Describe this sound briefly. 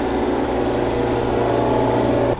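Diesel engine of a milk tanker semi-truck running steadily at idle.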